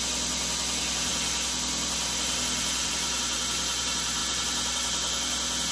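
KMG 2x72 belt grinder running slowed down on its VFD with a 120-grit belt, a steel knife blade held against it for light refining passes on the bevel: a steady grinding hiss.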